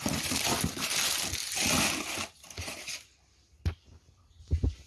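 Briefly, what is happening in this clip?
Brown kraft packing paper crumpled and rustled against a cardboard box in two long spells.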